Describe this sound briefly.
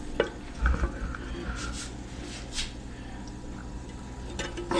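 Thick cheese sauce being poured from a pan and worked out with a metal spoon: a few faint clinks and scrapes of the spoon against the pan and soft plops of sauce, over a low steady hum.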